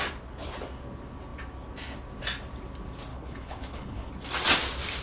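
Things being handled and moved about while tidying up: scattered light clicks and knocks, with a louder brief scraping noise near the end.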